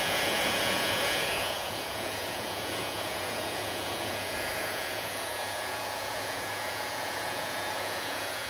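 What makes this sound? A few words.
hair dryer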